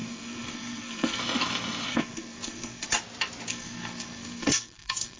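Admiral record player with the 78 finished playing: a low steady hum and surface hiss, broken by several irregular sharp clicks and knocks, the loudest a double click about four and a half seconds in.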